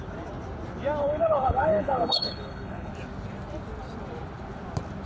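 A man shouting on the pitch about a second in, cut by a short, high referee's whistle blast about two seconds in, then a single sharp kick of a football near the end.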